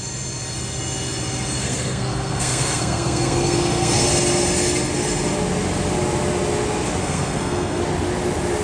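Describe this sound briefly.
TasRail TR class diesel-electric locomotive TR14 approaching and passing close by.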